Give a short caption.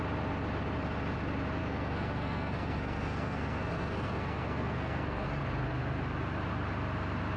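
Engine running steadily.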